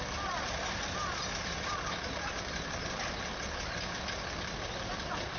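Engine of a small light-railway locomotive running steadily at a distance as it hauls its train, with faint voices over it.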